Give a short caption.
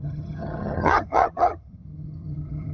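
A one-year-old German Shepherd barking from inside a kennel crate: two quick barks.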